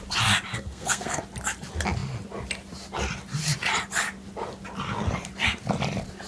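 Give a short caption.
Two dogs play-fighting, a large one and a small one, with irregular short growls, snuffles and scuffling.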